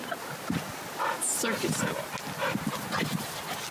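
Two dogs play-wrestling, with faint scuffling, a few brief soft dog sounds and scattered clicks.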